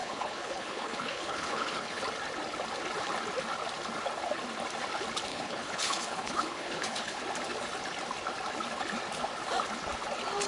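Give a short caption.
Shallow stream babbling steadily over rocks.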